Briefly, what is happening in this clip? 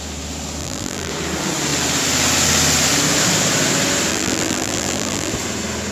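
A road vehicle driving past on a snowy street. Its tyres hiss.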